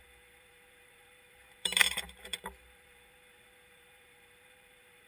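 A short cluster of light metallic clinks about two seconds in, over a faint steady hum.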